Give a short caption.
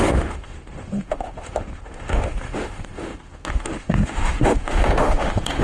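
Knocks and rustling from a large animal right against the trail camera, bumping and jostling it. The sounds come in clusters.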